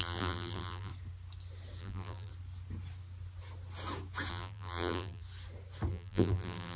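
Paper picture cards being slid and rearranged on a tabletop: soft rubbing swishes, with a couple of light knocks about five and a half seconds in.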